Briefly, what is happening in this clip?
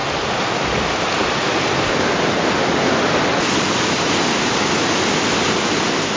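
Steady rush of a white-water mountain river over rocks.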